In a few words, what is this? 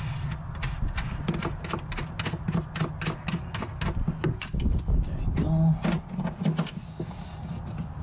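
ratchet wrench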